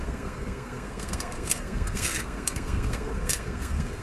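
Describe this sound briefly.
A knife clicks and scrapes a few times against a stainless-steel plate as a gulab jamun is cut in half. There is a steady background hum under it.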